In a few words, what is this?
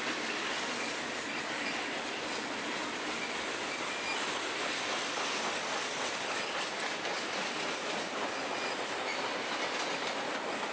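freight train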